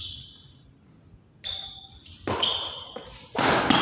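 Badminton doubles rally: sharp knocks of rackets hitting the shuttlecock and short high squeaks of shoes on the court floor, echoing in a large hall, with the loudest hit a little before the end.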